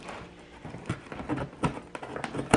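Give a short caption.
Large cardboard box being opened by hand: packing tape peeled from the cardboard and the flaps pulled open.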